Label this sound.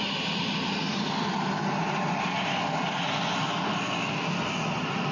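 slitter rewinder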